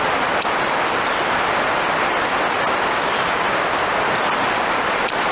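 Steady hiss of outdoor ambience through a trail camera's microphone, with two brief, sharp high ticks, one about half a second in and a louder one near the end.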